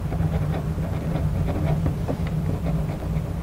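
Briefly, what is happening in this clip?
A pen writing on paper: faint, short scratching strokes as letters are written, over a steady low hum.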